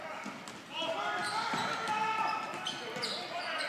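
A basketball being dribbled on a hardwood gym floor, with repeated bounces and voices in the gym around it.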